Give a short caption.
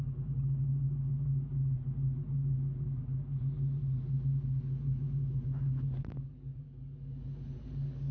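Ford 4.6 V8 with a Victor Jr intake idling steadily, first at the tailpipe as a loud, even exhaust drone.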